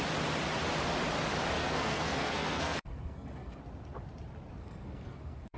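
Steady rushing hiss of running water, which cuts off suddenly about halfway through and leaves a much quieter outdoor background.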